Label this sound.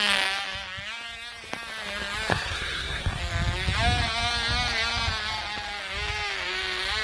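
model airplane engine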